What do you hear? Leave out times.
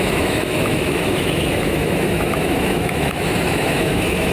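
Go-kart motor running hard at speed, heard onboard, its pitch rising and falling as the kart brakes and accelerates through the corners.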